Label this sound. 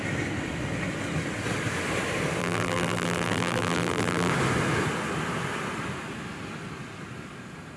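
ocean surf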